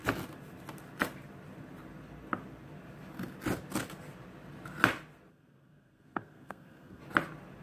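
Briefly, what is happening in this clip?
Kitchen knife slicing fresh ginger on a plastic cutting board.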